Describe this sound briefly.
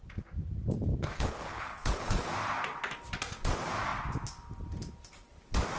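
Caracal 9×19 mm pistol being fired.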